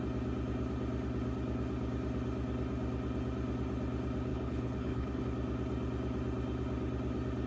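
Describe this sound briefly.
Electric pottery wheel motor humming steadily, the wheel head turning at a constant speed.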